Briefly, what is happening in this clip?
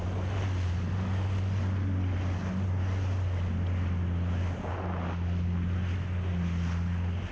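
Jet ski running at speed: a steady low engine drone that shifts slightly in pitch, under the rush of spray and wind on the microphone.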